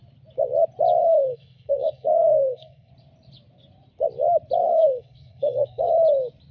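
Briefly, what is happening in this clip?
Spotted dove cooing over and over.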